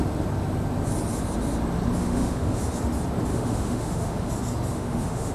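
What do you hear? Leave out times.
Dry-erase marker writing on a whiteboard: a series of short, faint scratchy strokes as a word is written.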